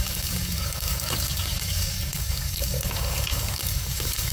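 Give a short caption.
Wood cooking fire crackling.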